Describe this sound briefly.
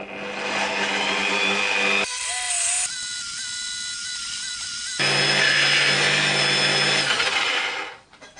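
Pillar drill spinning a wire cup brush, with the oil can's metal parts held against it to clean them: three stretches of brushing.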